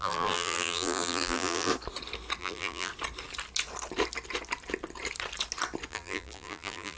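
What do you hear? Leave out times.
A person eating close to the microphone: wet chewing and crunching of stew, noodles and kimchi, with many small clicks.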